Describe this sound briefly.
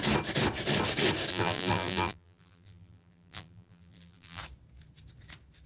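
A peeled onion grated on a flat metal hand grater.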